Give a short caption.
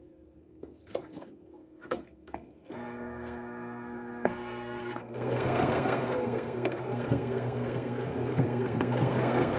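Electric sewing machine stitching through layers of denim. After a few light handling clicks, its motor hums briefly.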